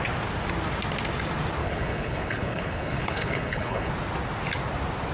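Knife whittling a bark-covered branch: a scatter of small, sharp clicks as the blade cuts chips from the wood, the loudest about three seconds in, over a steady low hiss.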